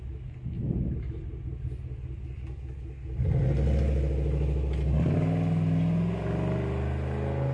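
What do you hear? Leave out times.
Buick sedan's dual exhaust idling.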